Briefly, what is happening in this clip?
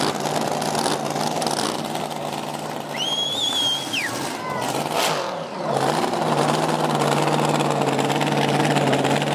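Supercharged, alcohol-injected V8 of a drag boat idling with a steady, even note.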